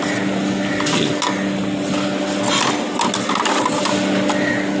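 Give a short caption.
Plastic fishing-line spools and their containers clicking and knocking against each other as they are picked up and sorted by hand, in irregular clusters of clicks. A steady low hum runs underneath.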